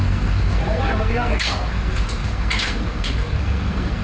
Beitou, Taipei - Motorcycle repair shop